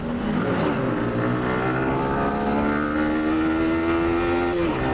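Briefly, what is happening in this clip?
Yamaha R15's single-cylinder engine with a full-system exhaust, revved hard several times, each rise in pitch ending in a drop as the throttle closes or the gear changes, over steady wind and road noise.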